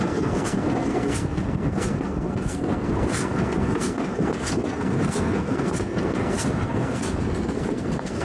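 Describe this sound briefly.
Railway passenger coach running along the track at speed.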